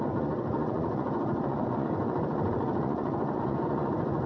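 Steady, even background noise, mostly low and muffled, with no thunderclap or other sudden sound.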